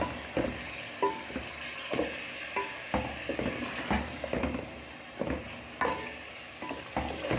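Chicken pieces being stir-fried in a spicy masala in a metal pot: a spoon knocks and scrapes against the pot about twice a second, some strokes with a short metallic ring, over a steady sizzle. This is the bhunai stage, frying the chicken down in its spices.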